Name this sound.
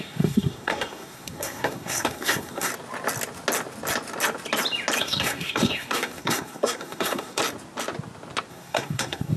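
recoil starter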